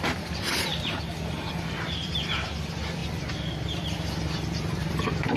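Birds chirping faintly in the background over a steady low hum, with a few light metal clicks from small parts being handled on the tractor's hydraulic valve plate, the loudest about five seconds in.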